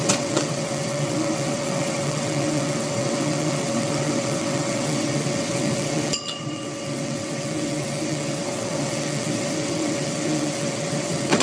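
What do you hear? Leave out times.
NMBS MR62 diesel railcar under way, heard in the driver's cab.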